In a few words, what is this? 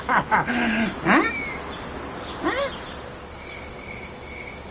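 cricket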